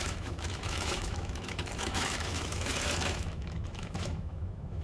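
Clear plastic bag crinkling and rustling as it is pulled off a subwoofer by hand. The rustling is loudest a little after two seconds in and dies away after about three and a half seconds.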